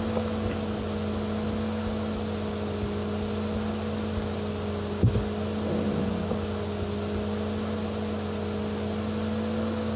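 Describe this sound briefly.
Steady low electrical hum from the recording chain, with three soft low thumps spread through it.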